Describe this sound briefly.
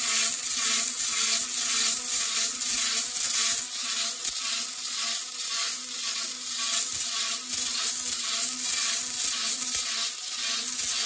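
Steady hum of a welding fume extractor with a constant low tone.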